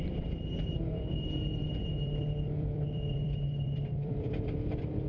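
Subaru rally car's flat-four engine running hard, heard from inside the cabin, with loud road noise from the tyres on a dirt and gravel road. The engine note is steady and steps down a little about two seconds in.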